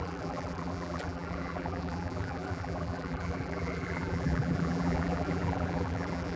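Steady rumble of a roller coaster train running on its steel track. It grows louder in the second half.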